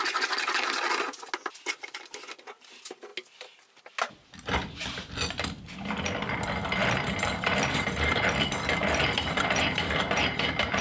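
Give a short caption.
A steel hand plane shaving teak boards in long, continuous passes, with short pauses between them.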